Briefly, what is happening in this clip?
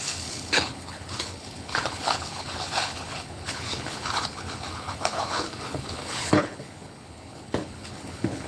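Irregular clicks, taps and knocks of small hard parts being handled as an electric nail drill is packed back into its case.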